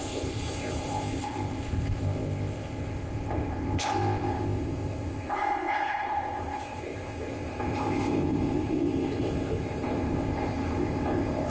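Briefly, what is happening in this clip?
New York City Subway train at a station platform.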